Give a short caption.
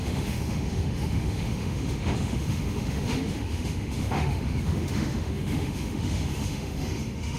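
Goods train's open freight wagons rolling past at speed: a loud, steady rumble with the clatter of steel wheels over rail joints.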